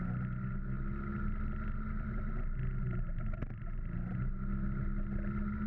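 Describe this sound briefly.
Vintage Vespa scooter's two-stroke engine running hard offroad, its pitch rising and falling over and over as the throttle is worked, with occasional knocks and rattles from the scooter hitting bumps.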